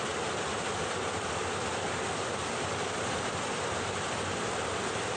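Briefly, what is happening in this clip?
Steady rushing of water pouring down the rock ledges of Yost Run Falls.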